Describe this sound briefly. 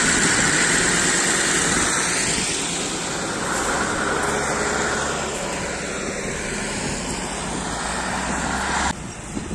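Engine of a loader running steadily while it lifts bulk bags of potatoes into a truck, with a low hum under a dense noise.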